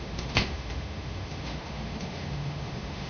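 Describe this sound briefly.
Steady rain falling.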